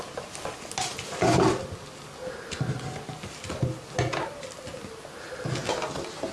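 Scattered rustling and light knocks of a kitten playing in and around a cardboard box of tissue paper and on a shaggy rug, with one louder knock about one and a half seconds in.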